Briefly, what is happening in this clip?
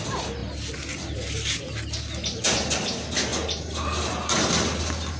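Bird calls in the background over a steady low hum, with a few short clicks and rattles from the wire-mesh rabbit cage as it is handled.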